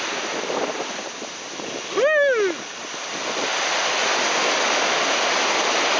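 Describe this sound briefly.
Small waves breaking and surf washing in, a steady rushing of water.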